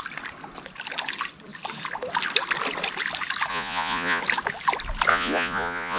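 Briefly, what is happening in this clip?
Water splashing as a small brook trout on the line is reeled in and flops at the surface.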